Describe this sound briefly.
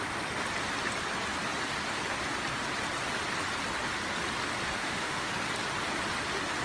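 Shallow creek rushing steadily over rock ledges and boulders, a constant even rush of flowing water.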